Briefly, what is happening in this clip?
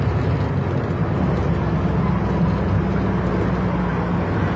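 Heavy diesel truck engine running steadily on the road, heard from inside the cab along with tyre and road noise.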